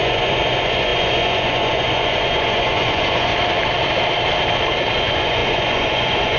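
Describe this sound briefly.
Underwater ambient sound picked up through a GoPro Hero3's waterproof housing: a steady, muffled hiss with a fine crackle, and a faint steady high tone.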